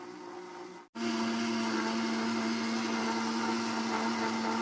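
Countertop blender motor running steadily at speed, whipping a liquid chocolate drink into a froth, with a steady hum and whine. It breaks off for an instant about a second in and comes back louder.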